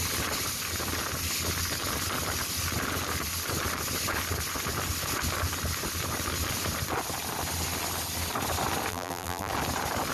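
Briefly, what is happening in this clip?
Longtail boat's engine running steadily under way, a constant low drone, with wind buffeting the microphone.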